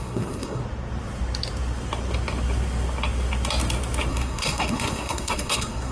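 Light, irregular clicks and taps of small metal parts and a hand tool knocking against a metal machine housing, coming thick and fast in the second half.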